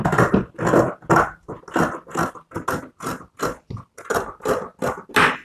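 Tailor's scissors snipping through blouse fabric in a quick, even run of cuts, about three a second, with one louder snip near the end.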